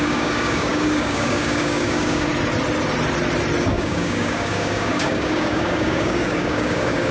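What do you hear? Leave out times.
Hydraulic power unit of a Dalongkai Y81K-400 scrap metal baler running.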